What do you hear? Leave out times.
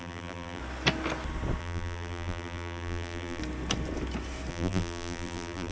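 Diesel engines of an excavator and an idling dump truck running steadily.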